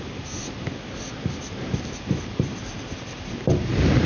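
Marker pen drawing on a whiteboard: faint scratchy strokes and light taps, with one sharper knock near the end.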